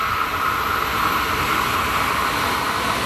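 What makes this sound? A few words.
electric locomotive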